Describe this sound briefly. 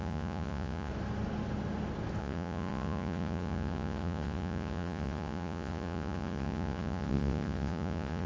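Car ferry Okesa Maru's engines droning steadily with a low, even hum as it comes alongside to berth.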